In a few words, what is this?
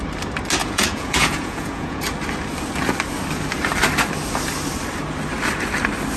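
objects handled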